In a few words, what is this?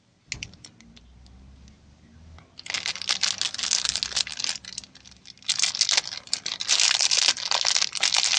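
plastic packaging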